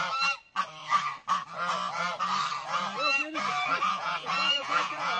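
A flock of domestic geese, African geese among them, honking loudly, many calls overlapping one another, with a short lull about a second in.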